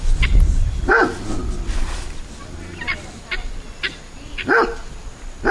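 A dog barking in single barks, once about a second in and twice near the end: a wary alarm at something it finds strange.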